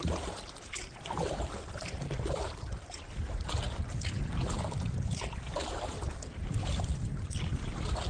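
Canoe paddle dipping and pulling through the water in a steady series of strokes, each with a short splash and drip, over a low wind rumble on the microphone.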